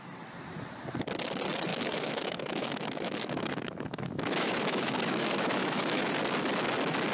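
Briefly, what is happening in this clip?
Loud wind and road noise rushing around a moving car at highway speed, heard from inside the cabin.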